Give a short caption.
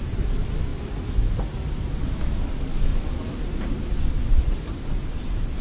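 Steady, high-pitched pulsing insect chirring throughout, over low rumbling noise.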